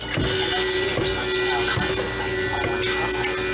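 Stick blender motor running steadily in a bucket of cold-process soap batter, blending the batter to emulsion, with a few knocks about a second apart.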